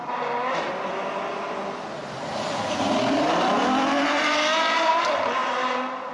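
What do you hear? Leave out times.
High-performance car engines accelerating and passing on a city street over steady traffic noise.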